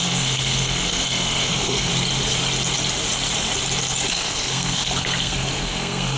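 Shrimp wontons deep-frying in a small saucepan of oil: a faint, steady sizzle with fine crackles. A sharp click sounds about four seconds in.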